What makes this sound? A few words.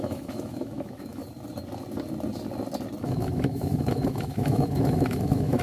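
stone mill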